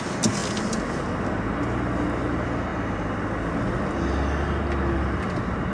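A vehicle's engine and road noise heard from inside the cabin while driving slowly: a steady low hum whose pitch shifts a couple of times.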